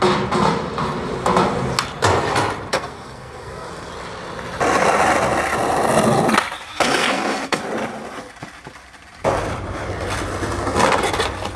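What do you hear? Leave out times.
Skateboards on concrete: urethane wheels rolling, board pops and several sharp cracks of landings, with trucks and boards grinding and sliding along ledges. The sound changes abruptly several times between separate clips.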